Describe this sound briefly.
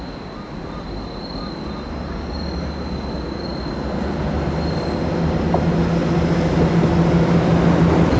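Diesel railcar running on the track with a steady low rumble.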